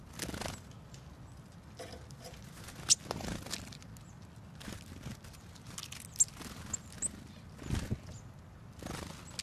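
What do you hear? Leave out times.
Tits feeding at a pile of sunflower seeds on snow: irregular light taps, clicks and rustles of pecking and hopping among the seeds, with a few short, very high calls.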